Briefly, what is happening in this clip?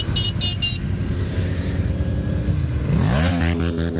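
A column of motorcycles and scooters riding past in a continuous stream, their engines running together in a steady drone.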